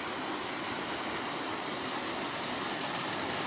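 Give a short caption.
Ocean surf washing up a sandy beach and around rocks: a steady rush of water.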